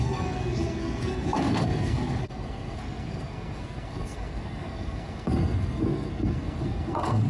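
Bowling alley sounds over a steady rumble of balls and pinsetters: a loud crash about one and a half seconds in, then a sharp thud of a thrown bowling ball landing on the lane just past halfway, with smaller knocks after it. The sound cuts off suddenly near the end.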